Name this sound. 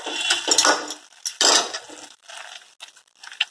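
spoon and pan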